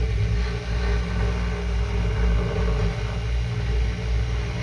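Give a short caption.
Handheld rotary tool motor running steadily at high speed, its bit worked along the model ship's hull to prepare it for painting.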